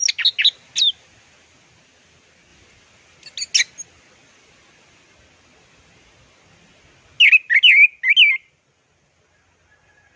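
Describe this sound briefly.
Orange-headed thrush (anis merah) singing.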